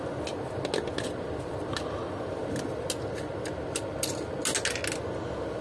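Needle-nose pliers clicking and tapping against a plastic vacuum-cleaner part: scattered light clicks, with a louder quick run of clicks about four and a half seconds in.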